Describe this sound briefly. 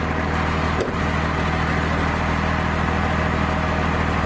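First-generation Dodge Ram's 12-valve Cummins inline-six turbodiesel idling steadily just after starting.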